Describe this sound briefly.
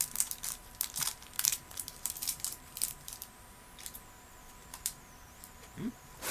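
A crinkly plastic sweet bag being torn open and rustled.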